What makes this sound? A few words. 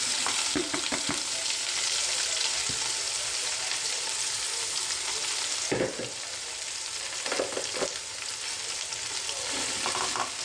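frying vegetables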